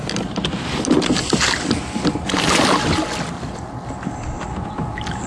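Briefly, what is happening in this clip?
Handling noises as a small hooked smallmouth bass is brought aboard a kayak: scattered sharp clicks and knocks.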